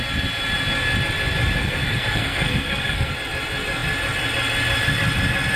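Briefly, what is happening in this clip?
Electric seat lift's motor running with a steady whine as it slowly raises a seated rider, over an uneven low rumble.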